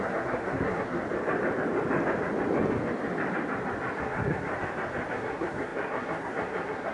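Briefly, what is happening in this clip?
Narrow-gauge steam locomotive working upgrade, its exhaust chuffing steadily with a continuous rumble.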